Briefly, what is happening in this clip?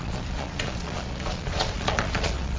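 Grooming brush and comb raking through a schnauzer's matted coat during dematting: irregular short scratchy strokes over a steady low hum.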